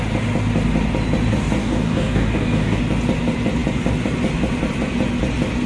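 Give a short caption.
Steady low hum of an idling engine, with street traffic haze behind it.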